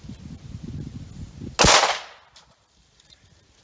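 A single 9mm pistol shot from a Taurus GX4 with a 3.1-inch barrel, firing a 115-grain standard-pressure hollow point: one sharp report a little under two seconds in, with a short echo dying away. A faint low rumble runs before it.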